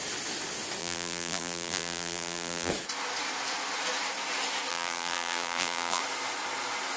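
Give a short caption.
Steady background hiss with a few soft thumps as bedding is handled on a bed.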